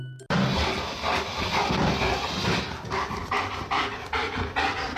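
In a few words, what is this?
dog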